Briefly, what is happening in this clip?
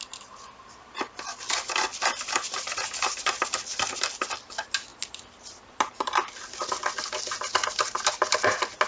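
Small screws being driven into the soundbar's housing with a hand screwdriver.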